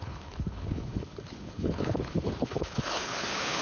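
Sliding downhill over packed, chopped-up snow: a run of irregular knocks and scrapes, then a rising hiss of wind and snow noise on the microphone near the end as speed picks up.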